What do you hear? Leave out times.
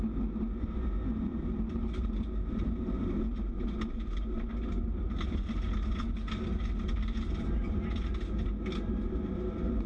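Subaru rally car's flat-four engine pulling hard through the gears, heard inside the stripped cabin over steady tyre and road rumble. Gravel and stones rattle against the underbody in many short clicks.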